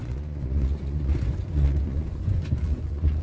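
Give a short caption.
Pössl Roadcamp 540 camper van driving, heard from inside the cab: a loud, steady low rumble of engine and tyres, with a few light knocks.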